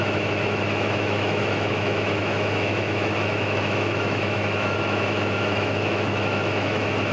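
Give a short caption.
Steady drone of a tractor's diesel engine pulling a chaser bin beside a working combine harvester, with a strong constant low hum and no change in pitch.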